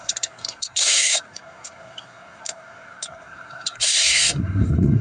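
Cordless drill running in two short bursts, about three seconds apart, driving the door-panel screws back in. Each burst has a whine that bends in pitch as the motor starts and stops. Right after the second burst comes a low rumble, with small clicks in between.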